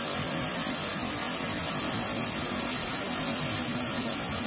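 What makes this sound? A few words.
sizzling grill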